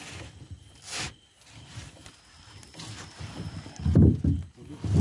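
Wet fishing net being hauled by hand over the side of a small boat: rustling and swishing of netting, with two dull low thumps about four and five seconds in.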